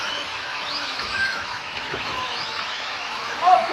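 Small electric motors of micro-scale RC race cars whining as they race, rising and falling in pitch, over a background of voices in the hall.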